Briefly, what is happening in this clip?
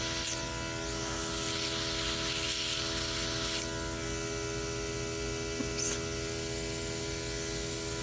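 Luminess Air airbrush makeup system: its small compressor running with a steady hum.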